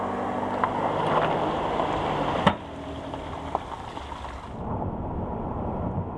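A car engine running steadily while towing a boat trailer up a launch ramp, broken by a sharp click under two and a half seconds in. Then steady road and wind noise from a moving car.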